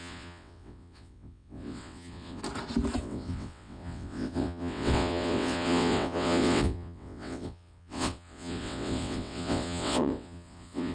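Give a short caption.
Hands handling a sneaker box and its packaging: rustling of tissue paper and a fabric dust bag and scraping of cardboard, in uneven bursts with short pauses.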